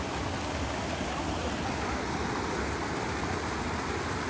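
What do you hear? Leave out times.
Brown floodwater of a river in spate pouring over a low concrete causeway and cascading down its side in foaming rapids: a steady, loud rush of water.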